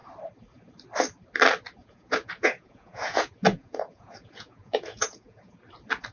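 Close-miked eating sounds: a person biting into and chewing spicy food, a run of irregular sharp crackles.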